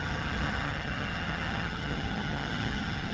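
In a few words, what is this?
quad bike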